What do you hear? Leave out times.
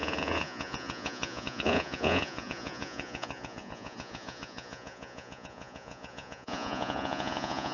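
Husqvarna two-stroke chainsaw running at the trunk of a dead pine.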